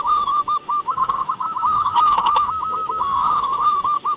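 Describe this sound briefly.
Zebra dove cooing.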